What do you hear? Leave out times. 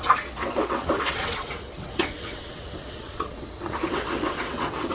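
Night-time rainforest insects.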